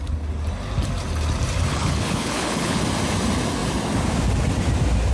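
Small van driving through a flooded ford, its tyres throwing up a heavy wash of floodwater that grows louder from about a second in.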